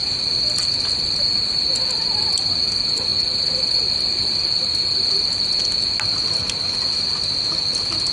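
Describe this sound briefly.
Crickets chirping in a steady night chorus, a continuous high trill.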